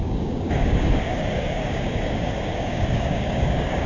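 Tropical-storm wind buffeting the microphone in a steady heavy rumble, over the hiss of large surf breaking on the reef. Under a second in, a brighter surf hiss comes in and holds.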